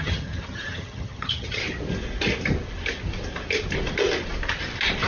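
Scattered light knocks, clicks and rustles of someone moving about a small room and handling things, with no clear voice.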